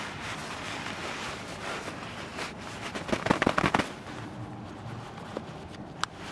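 Nylon shell of quilted down clothing rustling and swishing as it is handled and pulled on, with a quick run of crackling clicks about halfway through. Two single sharp clicks near the end.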